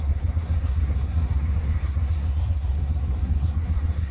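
Amtrak Amfleet passenger coaches rolling past close by on the rails, a steady low rumble.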